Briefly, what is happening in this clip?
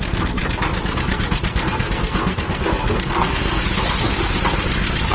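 Antique tractor engine running close by with a fast, even exhaust beat.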